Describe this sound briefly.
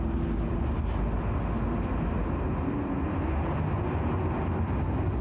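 Tour catamaran under way, its engines running in a steady drone with a constant low hum, over a continuous rushing rumble of wind and water.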